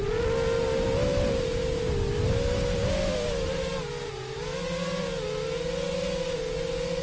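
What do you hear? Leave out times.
FPV quadcopter's brushless motors and propellers whining with a hiss of rushing air, the pitch dipping and rising as the throttle changes.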